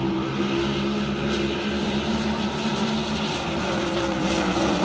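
A pack of Grand Prix-class hydroplane race boats running at racing speed, their engines making a loud, steady drone with a slight dip in pitch about three and a half seconds in.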